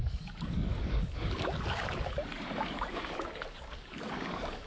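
Shallow lake water sloshing and splashing as someone wades through it, in a string of irregular small splashes and drips over a low rumble.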